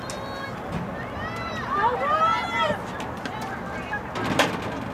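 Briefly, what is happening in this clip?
Voices shouting and calling across a soccer field during play.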